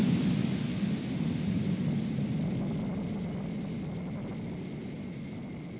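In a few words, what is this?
train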